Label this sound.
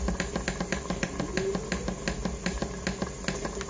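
multicooker button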